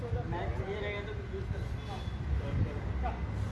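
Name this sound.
outdoor ambience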